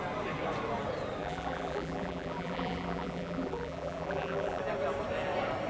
Ascolto il tuo cuore, città. I listen to your heart, city. Several chapters **SCROLL DOWN FOR ALL RECORDINGS** - Night with m’bira and Bur-Ya in background in the time of COVID19 Soundscape
"Night with m’bira and Burn-Ya in background in the time of COVID19" Soundscape
Chapter LXXXII of Ascolto il tuo cuore, città. I listen to your heart, city
Wednesdady May 20th 2020. Fixed position on an internal terrace at San Salvario district Turin, seventy one after (but day seventeen of Phase II and day three of Phase IIB) of emergency disposition due to the epidemic of COVID19.
Start at 10:31 p.m. end at 10:57 p.m. duration of recording 26’01”